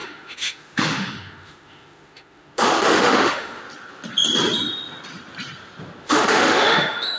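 Squash ball being struck by rackets and hitting the court walls, a series of sharp hits that echo around the enclosed court, the loudest about two and a half and six seconds in. Short high squeaks of court shoes on the wooden floor come in between.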